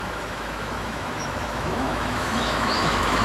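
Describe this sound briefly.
Outdoor ambience.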